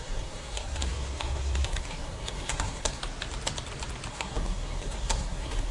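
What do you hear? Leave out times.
Typing on a computer keyboard: an irregular run of key clicks.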